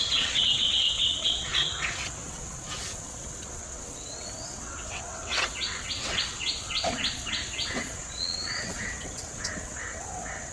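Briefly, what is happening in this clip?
Birds calling: chirps, short rising whistles and quick runs of repeated notes, with caws among them, over a steady high-pitched whine. Scattered sharp clicks of a curved iron knife cutting green bell peppers.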